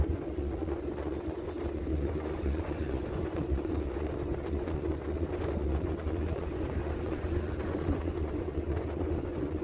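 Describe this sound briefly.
Running noise of a moving road vehicle: steady engine and tyre rumble with a constant hum, and wind rushing past.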